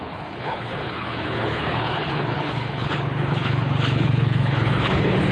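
An engine running steadily, its low hum growing louder over a couple of seconds midway through.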